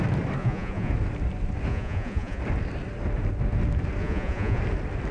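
Wind blowing across the microphone: a steady, low, dense rush.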